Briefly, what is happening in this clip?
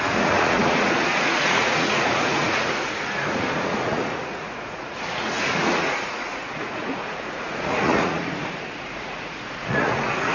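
Sea waves breaking and washing up a beach in slow surges.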